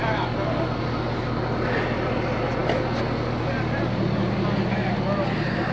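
Tow truck engine idling: a steady low hum, with faint voices in the background.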